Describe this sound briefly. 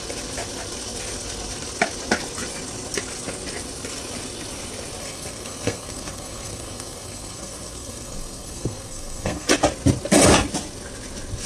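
Palm oil stew base sizzling in a stainless-steel pot.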